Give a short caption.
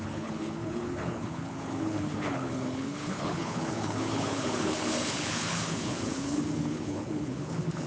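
Jet ski engine revving up and down as the craft carves and spins in tight turns.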